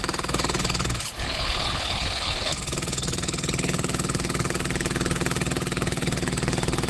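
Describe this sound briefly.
Bosch GSH 11 E electric demolition hammer running, its chisel pounding steadily into concrete rubble.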